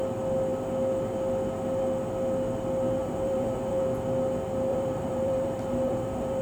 pulsing drone coming from a steel box mounted on a wall in one of the attics of Grand Theater. friend unlocking doors to the balcony. (sony d50)